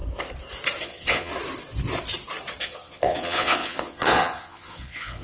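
Plastic air filter cover on a lawn mower engine being pried at its clip: scattered small clicks and rubbing, then one loud sharp snap a little past three and a half seconds in as the stiff cover pops free.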